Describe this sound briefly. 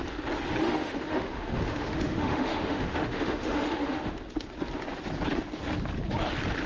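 Wind rushing over the microphone of a rider-mounted action camera as an electric mountain bike is ridden along a dirt trail, with tyre noise and the bike rattling over rough ground.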